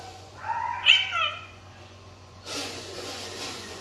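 A single short cry about a second in, its pitch rising and then falling, over a steady low hum.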